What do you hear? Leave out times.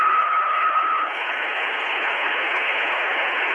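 Radtel RT-860 handheld radio receiving 27.555 MHz upper sideband on the 11-metre CB band: steady hiss from its speaker with no station coming through.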